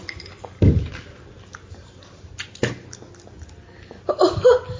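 Mouth noises of chewing jelly beans and drinking water, with a dull thump about half a second in and a sharper knock about two and a half seconds in. A short wordless voice sound comes near the end.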